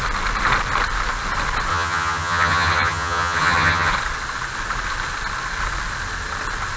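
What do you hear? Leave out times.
Car driving slowly along a gravel road, heard from inside the cabin: steady engine and tyre rumble with gravel road noise, and a few faint ticks.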